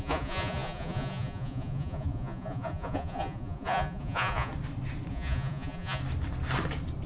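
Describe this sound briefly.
Hands opening an Upper Deck The Cup hockey card tin and handling the pack and cards inside: scattered clicks and knocks from the metal tin and lid, with soft rustling of wrapper and cards.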